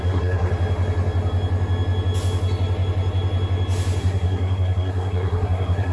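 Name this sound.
diesel locomotive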